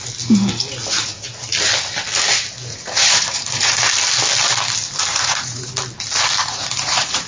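Plastic film crinkling and rustling irregularly as a rolled diamond painting canvas is unrolled and handled.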